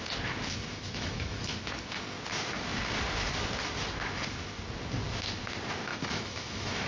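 Indoor room tone: a steady hiss with scattered light clicks and taps spread through it.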